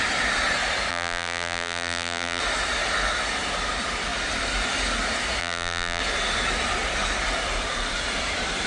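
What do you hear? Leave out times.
Intermodal freight train's container wagons rolling past, with a steady noise of steel wheels on the rails.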